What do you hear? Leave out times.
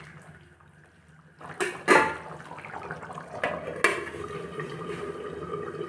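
Curry boiling in a wok, a steady bubbling hiss, with a few sharp clinks of a utensil against the pan.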